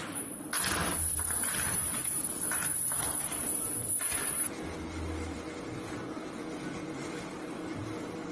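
Foley rope sound: a thick rope pulled and rubbed through gloved hands in several noisy slides, standing in for a climber's rope. About five seconds in it drops to a quieter, steady rustle of a hand brushing through a tray of tall grass.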